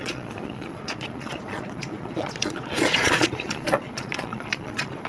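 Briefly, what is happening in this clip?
Close-miked eating: two people chewing and biting into chicken biryani, heard as irregular short clicks and wet mouth noises.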